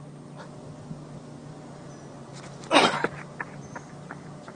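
A sharp rush of sound a little past halfway as the sprinter drives out of his crouched start, then his footfalls in Vibram FiveFingers on the rubber track, about three a second, fading as he runs off.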